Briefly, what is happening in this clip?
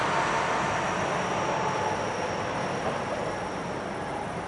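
Freight train wagons rolling past on the rails: a steady rumble and clatter of wheels.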